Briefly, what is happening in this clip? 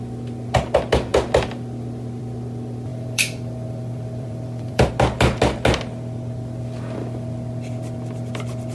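Sharp clicks and light knocks in two quick runs of five or six, over a steady low electrical hum, as a Hornby 00-gauge model tank engine is tried on the track and fails to run.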